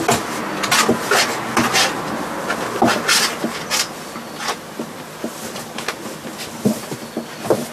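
Irregular scratchy taps and rustles, a few at a time, from young puppies crawling and scrabbling about a fleece-lined cardboard box.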